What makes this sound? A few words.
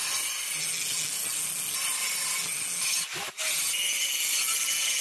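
angle grinder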